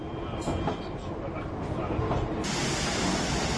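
Electric train noise: running noise with a few scattered clicks. About two and a half seconds in, it switches abruptly to a loud, steady hiss from an electric multiple unit standing at a platform.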